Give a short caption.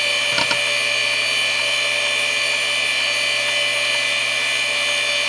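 Seagate Barracuda 9LP ST39173W 7,200 rpm ball-bearing SCSI hard drive under a seek benchmark, a healthy drive.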